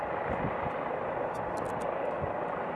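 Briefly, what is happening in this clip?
Eurocopter EC135 helicopter hovering low and descending to land, its twin turbine engines and rotors running steadily and loudly with an uneven low thudding underneath.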